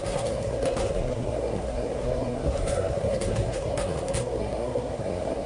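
Light clicks and taps from kittens playing at a cat door, clustered near the start and again in the middle, over a steady background hum.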